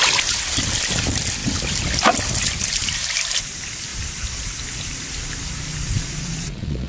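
Water trickling and splashing, with the sound changing abruptly a little before halfway and again near the end.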